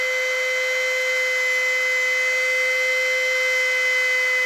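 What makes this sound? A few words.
rotary tool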